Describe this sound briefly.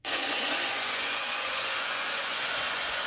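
A few faint handling clicks.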